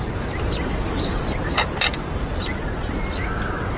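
Scattered short bird chirps and calls over a steady faint background hiss, with two sharp chirps close together about two seconds in.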